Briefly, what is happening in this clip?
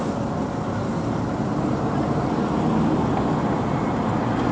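Diesel engines of Ikarus city buses running at a bus station.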